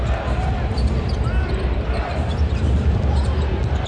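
Basketball game sound in a large arena: steady crowd noise with a basketball dribbling on the hardwood court.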